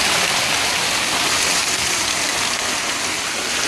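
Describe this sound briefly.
Heavy hail pelting a shingled roof and concrete.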